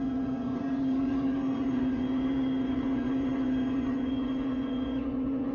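Coffee machine running with a steady, even motor hum that stops near the end, as a cup of coffee is dispensed.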